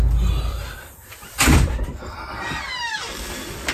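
A house front door being opened and pushed shut: one sharp bang about one and a half seconds in, a falling squeak a second later, and a small click near the end as it closes. A deep rumble dies away during the first second.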